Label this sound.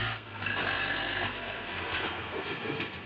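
tractor engine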